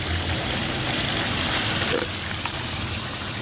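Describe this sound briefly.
Steady rush of splashing water from a fountain, with a faint click or two from handling a small plastic geocache container.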